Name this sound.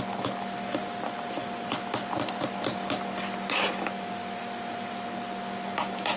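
knife chopping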